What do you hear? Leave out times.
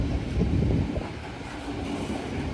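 An XPT diesel train passing close by.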